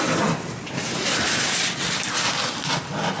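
Crumpled paper towel rustling and rubbing across the wooden top of an archtop guitar, with scattered light scrapes and ticks of handling.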